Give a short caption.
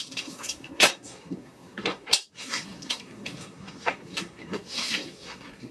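Close-miked chewing of a large peeled prawn.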